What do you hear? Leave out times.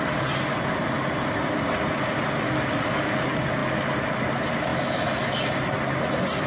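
Semi truck's diesel engine running steadily as the tractor-trailer maneuvers slowly.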